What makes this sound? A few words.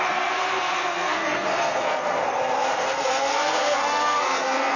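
snowmobile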